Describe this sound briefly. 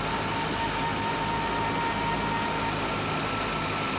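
New Holland Fiat 480 tractor's diesel engine running steadily at working speed, driving a wheat thresher through its PTO shaft, with the thresher's drum, pulleys and belts whirring and a steady whine over the engine.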